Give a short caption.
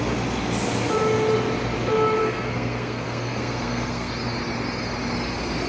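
Baltimore Metro SubwayLink train at a station platform.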